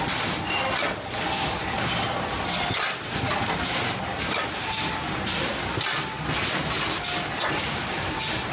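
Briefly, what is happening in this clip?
Rollbag R2300 automatic bagger running continuously, with sharp clacks and rattles from its air-driven actuators and from sugar packets dropping through the steel hopper into the bags.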